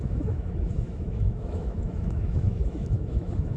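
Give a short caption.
Wind buffeting the microphone: a steady low rumble.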